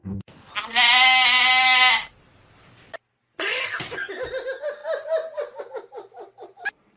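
Grey shorthair cat giving one long, loud meow at a steady pitch for about two seconds, mouth wide open, in disgust after sniffing a foot. A couple of seconds later comes a quick run of short, squeaky calls, several a second.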